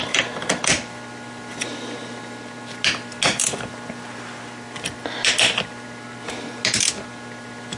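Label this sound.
torque wrench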